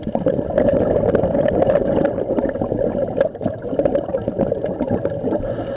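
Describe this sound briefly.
Scuba diver breathing through a regulator underwater: a short hiss at each inhale.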